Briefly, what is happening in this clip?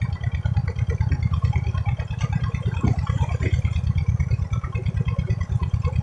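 Steady low rumble of wind buffeting the phone's microphone, with faint scattered water sounds from a man diving in a muddy pond.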